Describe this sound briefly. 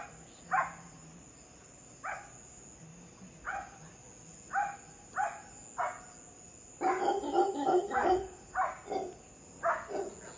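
A series of short, sharp animal calls at uneven intervals, which the uploader takes for monkeys.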